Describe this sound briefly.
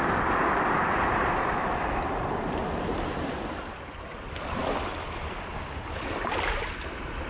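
Small sea waves breaking and washing on a shingle beach, coming in surges.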